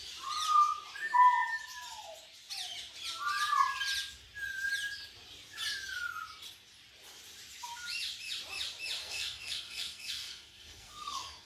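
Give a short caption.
Ringneck parakeets calling.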